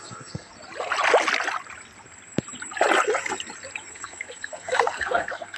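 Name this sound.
water splash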